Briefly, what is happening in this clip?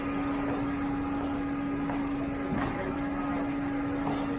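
Concrete pump truck's engine running at a steady speed, a constant drone.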